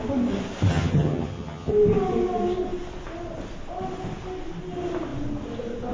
Burbiskis manor, Lithuania, museum
Inside Burbiskis Manor's museum